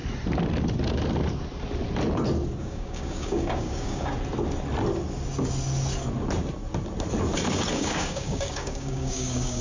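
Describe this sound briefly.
EZ-Pack rear-loader garbage truck's diesel engine running while a wheeled plastic trash cart is tipped into the rear hopper. Repeated knocks and clanks come from the cart and the tipper.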